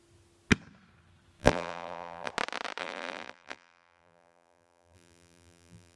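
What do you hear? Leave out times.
Three consumer artillery shells from a World Class Fireworks Crackling Artillery kit, fired one after another from a mortar tube. Each launch is a sharp thump.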